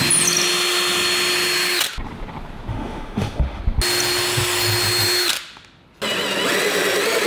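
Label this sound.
drill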